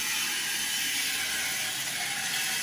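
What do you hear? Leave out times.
Handheld air tool running steadily under the car's exhaust with a hissing, rattling whir.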